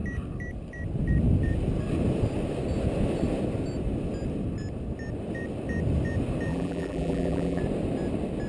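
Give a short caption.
Heavy wind rushing over the microphone in flight, with a paragliding variometer beeping in quick runs of short tones that drift up and down in pitch, its climb tone, which signals rising air. The beeping comes in four separate runs.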